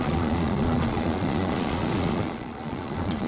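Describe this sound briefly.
Škoda 15T low-floor trams rolling past close by on street track, their wheels rumbling on the rails with a thin high squeal.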